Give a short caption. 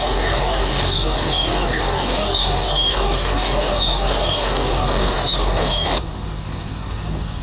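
Farm tractor diesel engines running steadily in several back-to-back cuts, the sound changing sharply at each cut. Part of it is an Ursus tractor pulling a potato digger.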